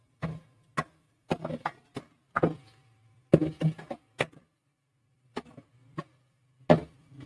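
A spatula stirring chopped onion and chicken livers in a nonstick pot, knocking and scraping against the pan in about a dozen irregular strokes.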